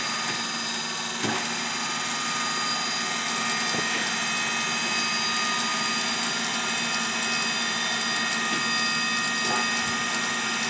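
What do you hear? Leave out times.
Sharp 8x20 automatic cylindrical grinder running its internal grind cycle. It makes a steady machine whine with several high steady tones over a hiss, with a few faint clicks along the way.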